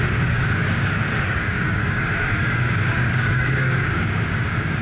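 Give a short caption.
2000 Arctic Cat ZL500 EFI snowmobile's two-stroke engine running steadily at trail-cruising speed, as heard from the rider's seat.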